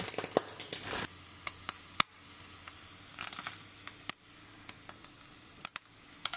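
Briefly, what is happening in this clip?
Cooked bacon being lifted and laid onto toast with kitchen tongs.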